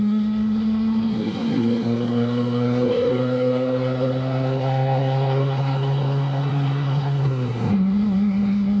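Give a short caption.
Built turbocharged Mitsubishi Evo 8 four-cylinder (4G63) heard from inside the cabin while driving through the gears on part throttle.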